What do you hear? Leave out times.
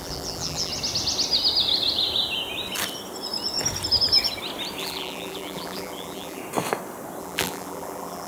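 Songbirds singing.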